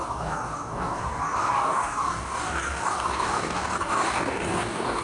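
Motorcycle under way at road speed: engine running steadily with road noise.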